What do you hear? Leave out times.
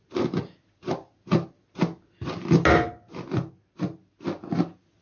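Hairbrush strokes pulled through long, slightly dampened hair.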